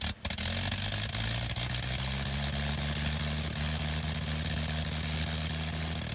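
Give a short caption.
Nine-cylinder Gnome Monosoupape rotary engine of a Fokker E.III reproduction being hand-propped into life: a few uneven firings.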